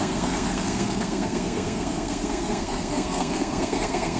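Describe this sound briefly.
Freight train of tank cars and covered hopper cars rolling past at close range, the wheels clicking steadily over the rails, its loudness rising and falling slowly as the cars go by.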